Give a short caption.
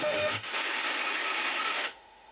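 PSB7 spirit box sweeping radio stations at full speed in reverse mode.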